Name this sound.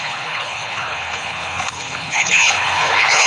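cricket crowd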